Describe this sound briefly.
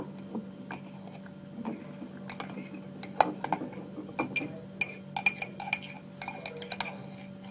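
Crockery being handled: a ceramic mug and milk jug knock and clink on the counter.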